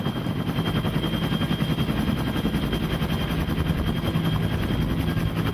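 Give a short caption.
Bell UH-1 Huey helicopter at flight power, its two-blade main rotor chopping in fast, steady pulses over a steady high turbine whine, heard from inside the cabin as it lifts off and flies.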